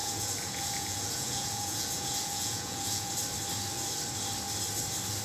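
Gas-heated popcorn machine running on a test cook, its motorised stirrer turning in the kettle: a steady scraping rub over an even hiss, with a faint steady whine.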